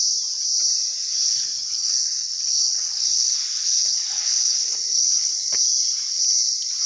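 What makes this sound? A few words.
insects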